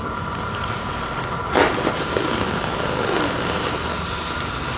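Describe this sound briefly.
Clear plastic shrink wrap being torn open and peeled off a vinyl LP jacket.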